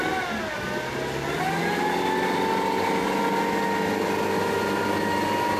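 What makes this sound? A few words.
boat engine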